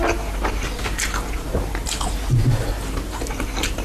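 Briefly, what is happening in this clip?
A person chewing mouthfuls of rice and curry eaten by hand, with many irregular wet mouth clicks and smacks.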